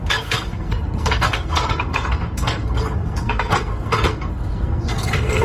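A run of irregular light clicks and clinks, several a second, from something small and hard being handled.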